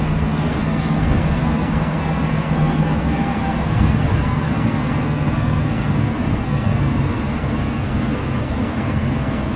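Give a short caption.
Sheffield Supertram running along street track, heard from inside the passenger car.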